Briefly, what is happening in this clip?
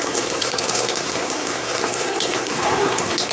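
Pork knuckle deep-frying in hot oil: a faint steady sizzle with many small crackles and pops.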